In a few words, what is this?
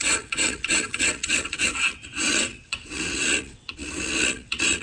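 rasp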